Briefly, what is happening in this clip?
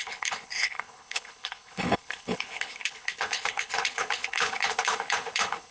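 Quick clicks and light rattles of plastic and metal being handled: a refrigerator water inlet valve assembly and its sheet-metal bracket turned over and worked by hand.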